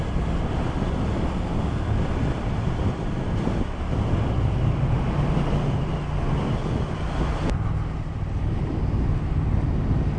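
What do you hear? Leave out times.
Wind rushing and buffeting over the microphone of a rider at road speed, over the steady low drone of a Triumph Thruxton R's 1200 cc parallel-twin engine.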